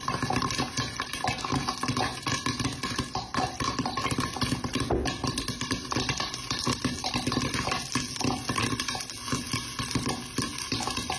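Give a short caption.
Popcorn kernels popping rapidly in a covered wok: a dense, continuous patter of sharp pops and knocks under a glass lid.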